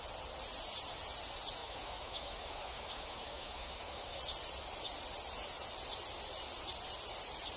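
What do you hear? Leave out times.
Steady, high-pitched chorus of trilling insects, continuous and unchanging.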